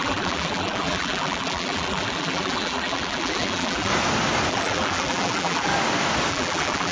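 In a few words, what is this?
ocean waves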